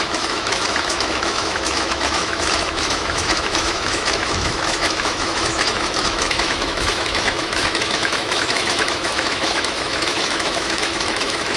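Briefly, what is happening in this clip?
A pack of Boston Dynamics Spot quadruped robots walking in step while hauling a box truck: a dense, fast, even clatter of many feet and joints over a steady mechanical hum.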